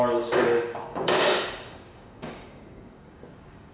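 A loud metallic clunk about a second in as a Subaru WRX STI's steel hood is raised, ringing briefly, then a lighter click as it is propped open.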